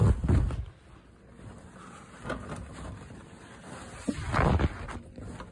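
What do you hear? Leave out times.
A wooden kitchen cabinet being opened and rummaged through, with handling bumps and rustles: a few sudden knocks.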